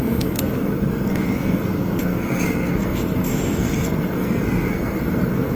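Small plastic computer-fan parts being handled: two sharp clicks, one near the start and one near the end, with light scraping and rubbing in between, over a steady background hum.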